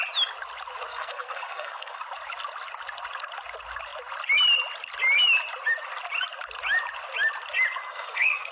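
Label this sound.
leafbird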